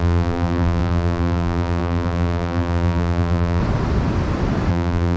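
Steady rushing of a fast-flowing mountain river tumbling over rocks.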